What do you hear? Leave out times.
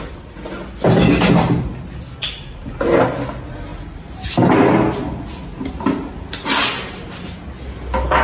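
Cordless drill driving a screw to fix a telescopic drawer slide to the drawer side.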